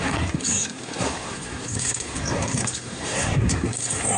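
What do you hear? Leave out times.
Bicycle rattling and clinking as it rolls along.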